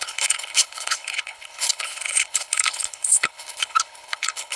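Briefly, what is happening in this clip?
Screwdriver working small screws out of an aluminium e-bike motor controller case, with irregular clicks and taps as the screws and tools are set down on a cutting mat and the metal case is handled.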